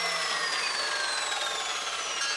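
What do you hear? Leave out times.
Evolution mitering chop saw's motor and abrasive-free metal-cutting blade coasting down after being switched off: a faint whine of several tones sliding steadily lower in pitch.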